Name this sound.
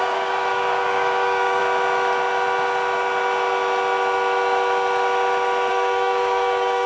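arena horn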